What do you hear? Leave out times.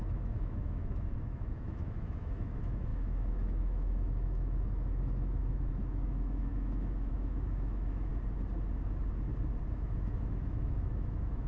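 A car driving on the road: steady engine and tyre noise, with the engine's pitch shifting as the speed changes.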